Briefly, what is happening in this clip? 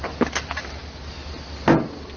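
A screwdriver chipping and prying set plaster-of-paris investment out of a metal casting flask on a metal table: scraping and cracking of plaster.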